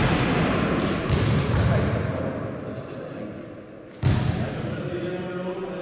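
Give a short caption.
Basketball bouncing and thudding on a sports-hall court in play, with repeated sharp impacts that ring on in the hall's echo. Indistinct players' voices run underneath.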